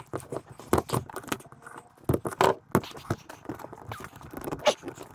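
Electrical cable being handled and prepared by hand: an irregular run of sharp clicks, taps and scrapes as the flex and its bared cores are worked over a plastic junction box.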